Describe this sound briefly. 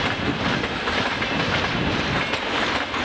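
Freight wagons (dump cars loaded with heaped material, gondolas, a boxcar and tank cars) rolling steadily past, their wheels clattering over the rail joints.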